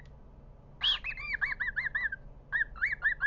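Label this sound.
cockatiel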